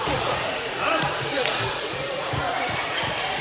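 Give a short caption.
Badminton rackets hitting shuttlecocks in rallies on several courts: frequent, irregular sharp hits, with shoes squeaking on the court floor and people chattering.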